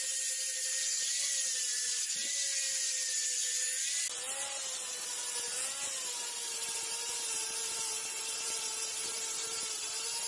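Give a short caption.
Electric angle grinder with a 100-grit (P-100) abrasive disc running against a rusty knife blade: a steady motor whine over a hiss of abrasive on metal.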